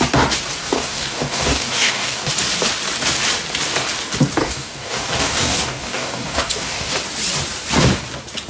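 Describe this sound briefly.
Plastic wrapping and cardboard boxes rustling and scraping as they are handled.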